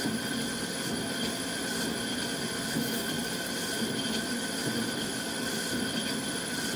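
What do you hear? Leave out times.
Small CNC lathe turning a nylon rod: the spindle and drive run with a steady whine of several high tones over a low hum as the tool cuts.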